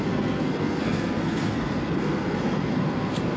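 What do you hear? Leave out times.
Steady cabin drone of a Boeing 737-900ER in flight, heard from a window seat beside the wing: the rush of airflow and the CFM56-7B turbofans running evenly, with a few faint steady whining tones above the roar.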